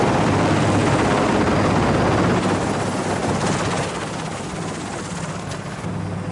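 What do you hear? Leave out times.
Helicopter on the ground with its rotor turning.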